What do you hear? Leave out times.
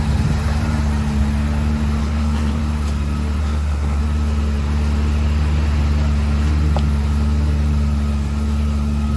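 Honda CRF250L's single-cylinder four-stroke engine idling steadily through a Yoshimura aftermarket muffler, with a few faint clicks.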